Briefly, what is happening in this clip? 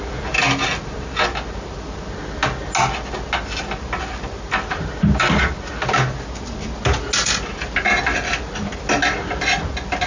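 Irregular light clicks, taps and metallic clinks of a thin sheet-metal exhaust-fan housing and its wiring being handled and worked loose by hand.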